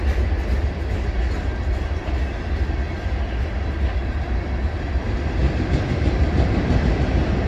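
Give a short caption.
Freight train cars rolling past with a steady low rumble.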